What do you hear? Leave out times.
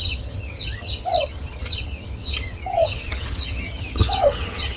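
Young peafowl in a feeding flock peeping: many short high chirps overlapping throughout.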